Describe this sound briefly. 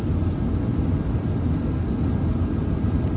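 Steady cabin noise of a Boeing 737-500 airliner in flight: an even, deep rumble of engines and airflow, with faint steady tones above it, as the aircraft descends toward landing.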